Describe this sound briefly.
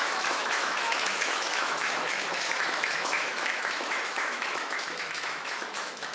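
Audience applauding.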